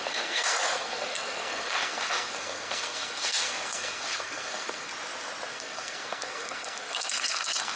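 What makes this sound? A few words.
kitchen utensils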